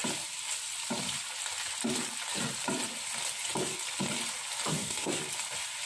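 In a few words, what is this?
frying pan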